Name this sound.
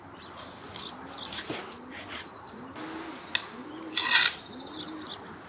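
dove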